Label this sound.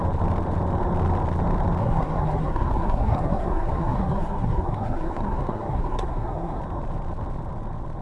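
truck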